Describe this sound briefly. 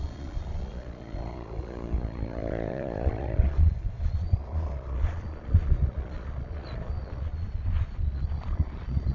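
An RC model airplane's motor running in flight, with a thin whine throughout.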